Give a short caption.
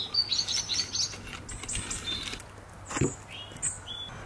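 Small birds chirping and tweeting on and off throughout.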